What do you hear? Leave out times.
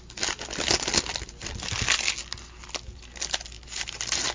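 Panini Ascension basketball card packs being torn open, their foil wrappers crinkling in repeated bursts as the packs are handled.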